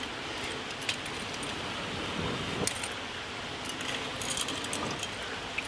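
Oil heating in a cast-iron skillet over a charcoal fire, giving a few scattered sharp pops and crackles as it nears frying temperature, over the steady rush of a stream.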